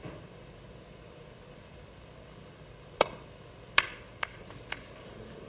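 Snooker balls: a faint tap of the cue on the cue ball just after the start. About three seconds later comes a sharp ball-on-ball click as the cue ball runs into the pack of reds, and then three lighter clicks as the balls knock together over the next two seconds.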